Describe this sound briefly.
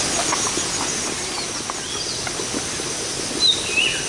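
Outdoor nature ambience: a steady high-pitched insect drone, with a few short bird chirps and scattered small clicks.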